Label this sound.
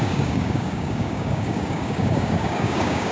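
surf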